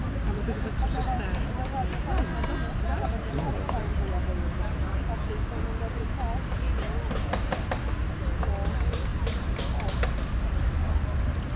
Gdańsk, Polska - IKM picnic 6
Dźwięki nagrano podczas pikniku zrealizowanego przez Instytut Kultury Miejskiej.